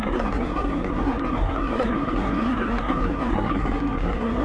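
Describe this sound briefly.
Loud, unbroken road noise from a moving motorbike in heavy scooter traffic: wind rushing over the microphone and the steady hum of motorbike engines.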